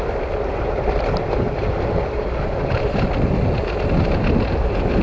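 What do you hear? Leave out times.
Wind buffeting the microphone of a moving bicycle, gusting unevenly over a steady rush of tyre and road noise.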